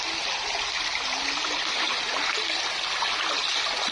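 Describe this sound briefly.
Shallow river running over a stony bed: a steady rush and trickle of flowing water.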